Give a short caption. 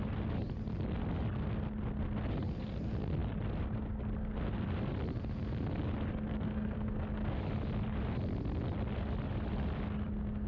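Open-cockpit light aircraft in flight: the engine drones steadily at cruise while wind rushes hard over the microphone.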